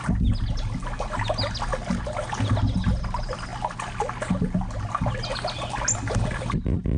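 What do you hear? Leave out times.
Birds, including a blue jay and a downy woodpecker, foraging in seed and peanut shells right at the microphone: a dense crackle of pecking and seed and shell bits rattling, with low knocks and a few short high chirps.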